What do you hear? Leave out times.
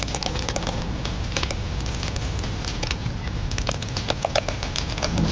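Wire whisk beating thick cake batter in a glass bowl: the tines click and scrape against the glass in quick, irregular taps.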